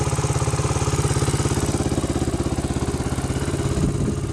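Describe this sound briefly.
Suzuki DR350's single-cylinder four-stroke engine idling steadily through an aftermarket GPR exhaust.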